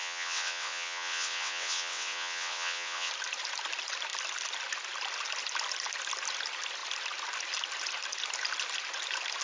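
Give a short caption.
Running water: a steady rush of splashing and trickling, with no deep rumble.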